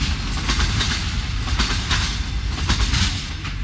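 Freight cars at the rear of an Amtrak train rushing past at speed, a heavy rumble with the rapid clickety-clack of wheels over the rail joints. The sound starts to fade near the end as the last car goes by.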